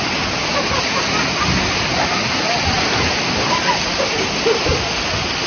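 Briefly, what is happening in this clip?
Sea water washing around the rocks of a stony shore: a steady rushing hiss, with faint voices in the distance.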